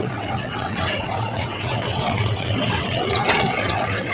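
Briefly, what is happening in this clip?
Diesel engines of farm tractors and a JCB 3DX backhoe loader running, with metal rattling and scraping.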